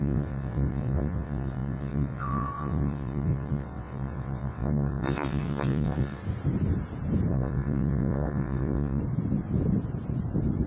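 Low, steady rumbling roar, the distant sound of the Space Shuttle's rocket motors during ascent. A brief short tone sounds about two and a half seconds in, and a few sharp clicks come around the middle.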